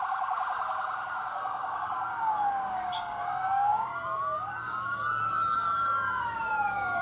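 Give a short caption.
Emergency-vehicle sirens from a passing convoy of fire trucks and ambulances: a slow rising-and-falling wail.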